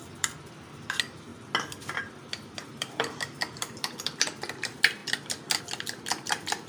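A plastic spoon clicking against the side of a small bowl as a raw egg is beaten into a wet masala. A few spaced taps come first, then quick, steady clicks of about four or five a second from about one and a half seconds in.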